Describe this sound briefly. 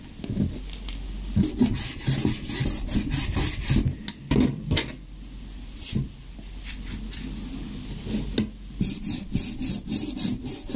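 Kitchen knife sawing through rolled paper tubes on a wooden cutting board, in several bursts of quick back-and-forth scratchy strokes, with sharp knocks of the blade or tube on the board between them.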